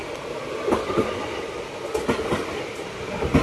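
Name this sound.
train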